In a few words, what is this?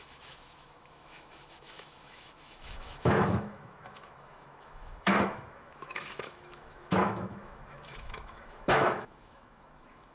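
firewood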